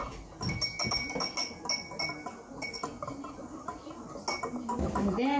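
A metal whisk clinking and tapping against the inside of a glass measuring cup during stirring: many quick, irregular strikes, some with a short glassy ring. A voice comes in near the end.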